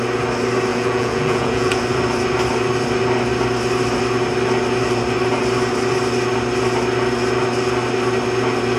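A vintage Shopsmith 10ER running steadily under power: its AC motor runs at a constant 1725 RPM and drives the headstock through the speed changer and slow-speed pulley reduction. It gives an even, steady hum with a few held tones.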